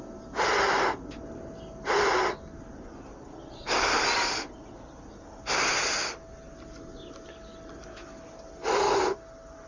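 A person breathing out hard onto a small drone's motors five times, in separate huffs, to warm the motor wires. The warmth is meant to clear an ESC error that the upgraded motors' soldered connections give when they are cold.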